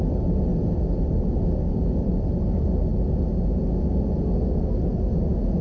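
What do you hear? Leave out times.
Airbus A321-231 cabin during taxi: its IAE V2500 turbofans running at low power, heard from a window seat by the wing as a steady rumble with a few constant whining tones.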